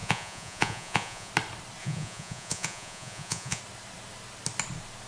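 Scattered sharp clicks of a computer mouse and keyboard, some in quick pairs, over a faint steady hiss.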